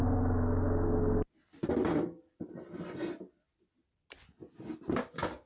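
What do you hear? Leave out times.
Random orbital sander with a mesh sanding disc running on a hardwood board, sounding dull.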